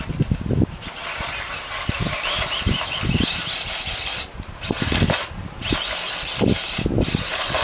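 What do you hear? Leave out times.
Small sumo robot's electric gear motors whining as it drives and turns, cutting out and starting again several times, with knocks and scraping from its plow blade pushing snow across the paving tiles.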